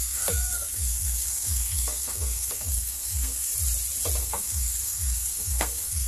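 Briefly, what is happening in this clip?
Diced onions sizzling steadily as they sauté in butter in a nonstick frying pan, the early stage before they turn translucent, with a silicone spatula stirring and clicking against the pan now and then.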